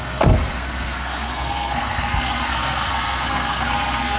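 2012 Toyota minivan's engine idling steadily, with one loud thump about half a second in. A thin steady tone comes in about a second in and holds over the idle.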